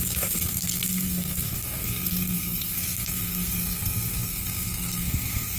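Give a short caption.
Water spraying from a garden hose nozzle, splashing as a dog drinks and bites at the stream.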